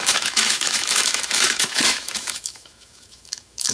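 Clear plastic bag crinkling and rustling as it is handled, with one sharp click about two seconds in. The bag holds rope ratchet hangers. The rustling stops for about a second, then starts again near the end.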